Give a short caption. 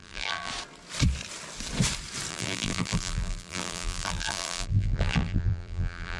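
Hole being dug by hand with a shovel and a clamshell post-hole digger.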